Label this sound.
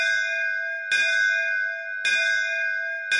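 temple bell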